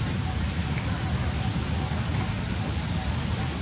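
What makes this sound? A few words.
insect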